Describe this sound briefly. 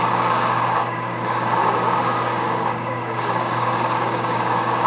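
Hand graver cutting SM45C steel on a spinning Boley 8mm watchmaker's lathe.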